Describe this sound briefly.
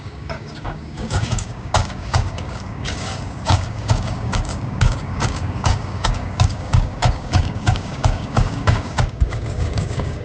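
Knife chopping on a cutting board.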